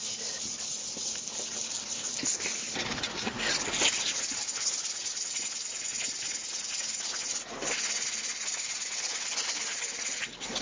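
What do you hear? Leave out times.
600-grit emery cloth rubbed by hand over a 6-inch stainless-steel exhaust pipe, wetted with a little oil: a steady hissing scrape.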